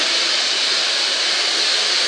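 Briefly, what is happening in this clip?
A couple of clicks.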